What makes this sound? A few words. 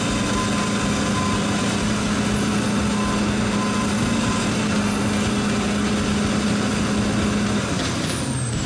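combine engine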